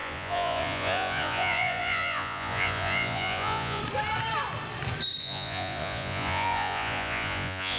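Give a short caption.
Youth basketball game in a gymnasium: a basketball bouncing on the hardwood court amid voices of players and spectators, echoing in the large hall.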